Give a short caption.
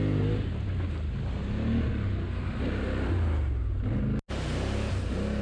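ATV engine revving up and down under throttle as it churns through a mud hole.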